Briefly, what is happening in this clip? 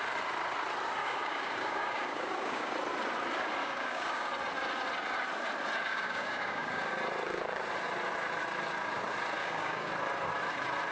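Eurocopter EC135 trauma helicopter lifting off and climbing away overhead: loud, steady rotor and turbine noise with a constant high turbine whine.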